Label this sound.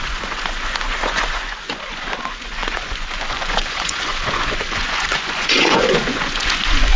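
concrete work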